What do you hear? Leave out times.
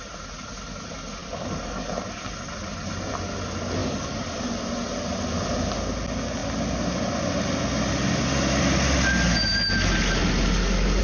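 Toyota Dyna 130HT dump truck's diesel engine running as the truck drives up close and passes, the rumble growing steadily louder.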